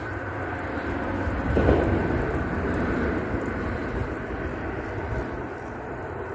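Steady rumble of highway traffic on a nearby road bridge, swelling about one and a half seconds in and then easing back.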